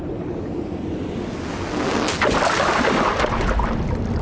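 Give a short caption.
Rushing water noise.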